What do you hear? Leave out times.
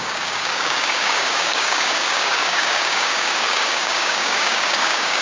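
Rain falling: an even hiss with scattered drop ticks.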